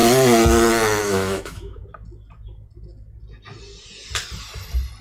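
A man's long, drawn-out laughing howl that wavers and fades out about two seconds in. Then it goes quiet apart from a sharp knock about four seconds in.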